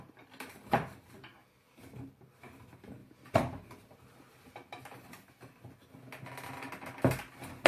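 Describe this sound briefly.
Wooden slats and dowels of a clothes drying rack knocking and clicking as they are handled and lined up by hand.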